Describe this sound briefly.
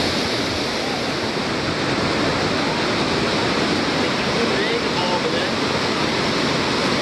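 The Devil's Throat (Garganta del Diablo) at Iguazú Falls.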